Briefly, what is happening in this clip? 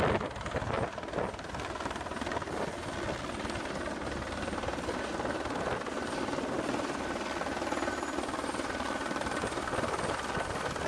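Air-ambulance helicopter coming in to land: steady rotor and turbine noise as it descends and hovers low over the field.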